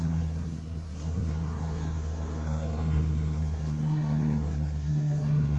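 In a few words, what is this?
engine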